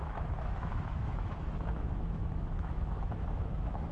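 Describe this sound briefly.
A vehicle travelling along a road: a steady low engine and road rumble, with wind buffeting the microphone.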